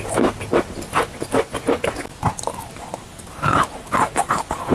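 A person chewing and biting a chunk of white eating chalk, close to a clip-on microphone. A string of irregular sharp crunches comes as the chalk breaks between the teeth, with a short lull around three seconds in.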